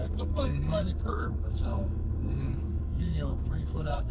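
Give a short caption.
Steady low rumble of engine and road noise inside a moving vehicle's cabin.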